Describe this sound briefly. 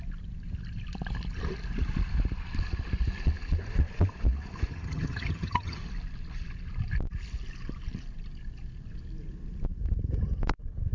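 Muffled underwater churning and bubbling from a swimmer's kicks and strokes, heard from below the surface of a pool.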